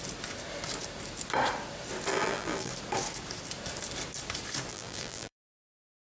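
Spatula pressing and patting a crumbly biscuit-and-cream mixture into a mound on a plate: soft scraping with a few light taps, the sharpest about one and a half seconds in. The sound cuts out to silence near the end.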